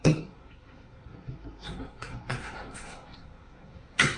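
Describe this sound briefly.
A fork clinking and scraping against a dinner plate in clusters of short sharp taps while eating.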